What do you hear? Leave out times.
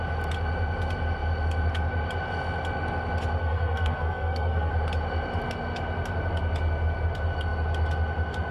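Diesel freight train running, with a steady low rumble, a steady high squeal and frequent sharp clicks.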